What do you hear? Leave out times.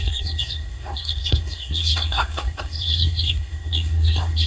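A flock of young chickens peeping almost nonstop in short high chirps, with a hen's short clucks now and then.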